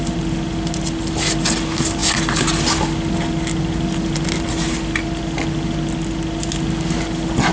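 Paper tag and ribbon being handled: a cluster of light crisp rustles and clicks from about one and a half seconds in to three seconds, and a couple more near the end, over a steady low hum.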